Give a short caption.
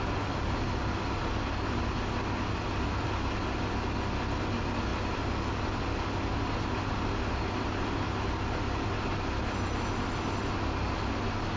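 Diesel railcar idling while stopped at a station, heard from inside the cab as a steady low rumble.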